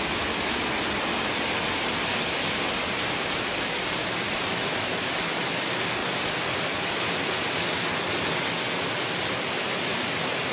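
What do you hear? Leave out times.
Heavy rain falling, a loud steady rush.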